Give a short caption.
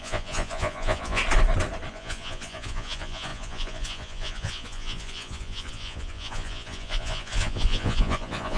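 A dog panting rapidly, with a couple of louder bumps along the way.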